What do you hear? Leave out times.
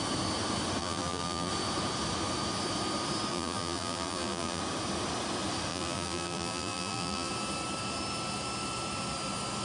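Pratt & Whitney PW4060 turbofan engine running steadily on the ground in an engine run after an engine change. It is a steady rush of jet noise with faint whining tones that drift slowly up and down in pitch.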